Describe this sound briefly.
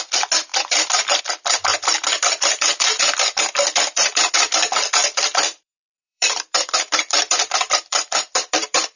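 Wire whisk beating a custard mixture in a glass bowl.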